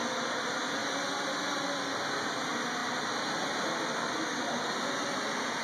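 ETFD2 quadcopter hovering, its four electric motors and propellers running under a foam deck with holes cut for airflow, making a loud, steady whir. The pitch and level hold even throughout, as in a stable hover.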